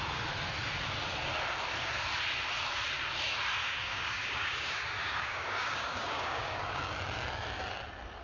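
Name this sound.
jet engine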